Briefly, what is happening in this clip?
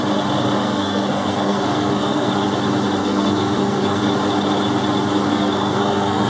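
Boxford lathe running with a milling cutter turning in the chuck.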